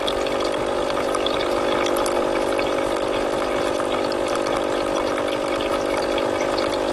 Sound effects > Objects / House appliances
MACHAppl Nespresso Descaling Rinse Cycle
Rinse cycle of a Nespresso Coffee makers descaling process. Machine has a water and steam vent that are getting rinsed. Processed in Reaper to reduce the length of each cycle.
pump, pouring, liquid, rinse, nespresso, water, motor, drip, pour, descale, machine, coffee